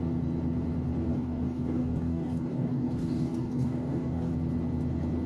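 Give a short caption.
Steady drone of a jet airliner's cabin in flight, heard at a window seat beside the turbofan engine: engine and airflow noise with a constant low hum.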